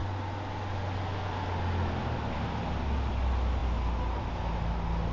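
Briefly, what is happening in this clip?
Bentley Continental convertible's engine running as the car drives up and pulls to a stop.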